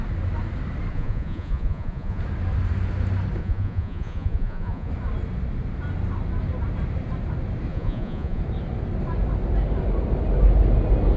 Sec., Donghua St., 北投區, Taipei City - Rest
3 November, ~10:00